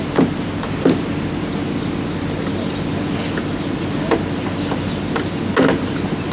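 A few sharp little clicks and taps of a small Phillips screwdriver and fingers working at the screws of a laptop's screen frame, four in all, the loudest about five and a half seconds in, over a faint steady room hum.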